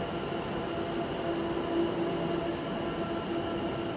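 A pair of c2c Class 720 Aventra electric multiple units arriving at a platform: a steady electric hum with several held tones over the running noise of the wheels on the rails.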